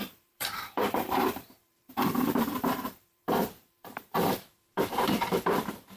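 Scattered rustles and light scrapes of hands moving small plastic dolls and toys about on a wooden shelf, coming in short irregular bursts with silent gaps between, louder near the end.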